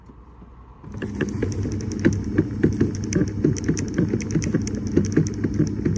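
Rapid clicking and knocking over a steady low rush, starting suddenly about a second in: the fresh-air flap rattling behind the dashboard of a Skoda Fabia 3.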